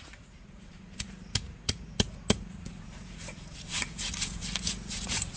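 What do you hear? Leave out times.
Hand grinding stone on a flat stone slab (sil-batta).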